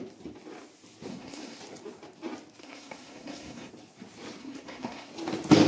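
A taped cardboard box full of books handled on a table: hands rubbing, shifting and scraping it with light knocks, then a heavier thump near the end as the box is tipped onto its side.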